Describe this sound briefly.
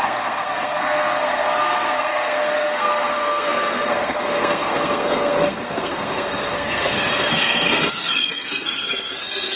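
Freight wagons of a rolling-highway train rattling past over the rail joints.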